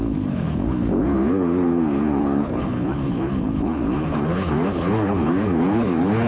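Dirt bike engine heard from the bike itself, revving up and down again and again as the rider works the throttle around the supercross track. About a third of the way in the revs dip briefly, then rise and fall more quickly, about one to two times a second, through the rhythm section.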